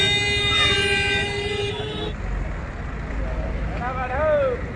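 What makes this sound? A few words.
vehicle horn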